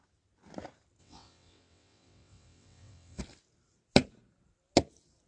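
Five sharp knocks. A moderate one comes at the start and a softer one just under a second later, then three louder ones follow near the end, evenly spaced about a second apart, each short with little ringing after it.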